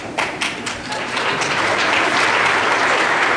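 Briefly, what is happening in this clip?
Audience applauding.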